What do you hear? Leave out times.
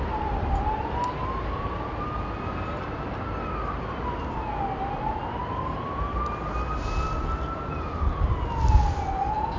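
A wailing siren.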